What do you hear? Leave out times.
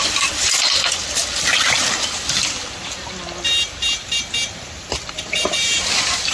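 Water splashing and dry leaves and bamboo rustling as hands grope through a shallow, leaf-choked stream bed for fish.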